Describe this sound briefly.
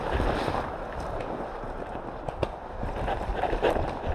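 Footsteps pushing through dry grass and brush: a steady rustling and swishing of stalks against legs, with a few sharp twig snaps.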